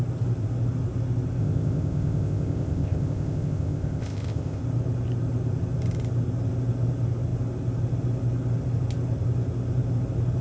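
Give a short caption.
Light scattered clicks and taps of hands fastening a rubber GT2 timing belt to a 3D printer's extruder carriage with a plastic zip tie, over a steady low room hum.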